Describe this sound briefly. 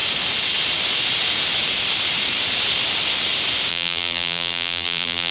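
Oxy-acetylene welding torch flame hissing steadily, an even high hiss that does not change.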